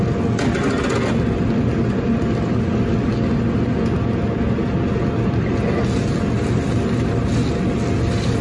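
Steady low rumble of a commercial gas range's lit burners, with a short noisy burst about half a second in as spinach goes into the hot oiled sauté pan.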